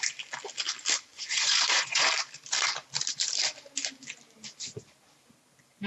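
Cardboard trading cards being flicked and shuffled through by hand, a run of quick papery flicks and taps over the first four seconds. About six seconds in, a steady buzzing tone starts and holds for over a second.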